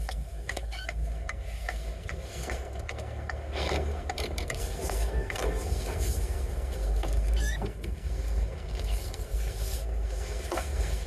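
Car's turn-signal indicator ticking, about two to three ticks a second, over low engine and road rumble inside the cabin.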